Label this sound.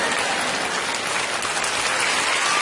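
audience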